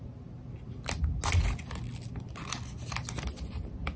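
Thin clear plastic wrap being peeled off an Apple AirTag: scattered crinkling crackles, the loudest a sharp snap about one and a half seconds in.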